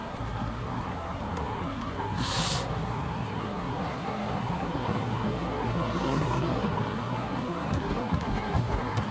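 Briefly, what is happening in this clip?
Car engine and tyre noise heard from inside the cabin, a low steady hum that grows slowly louder as the car picks up speed.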